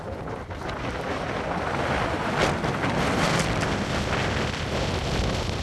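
Wind buffeting the microphone: a loud, continuous rumbling rush that swells and eases in gusts.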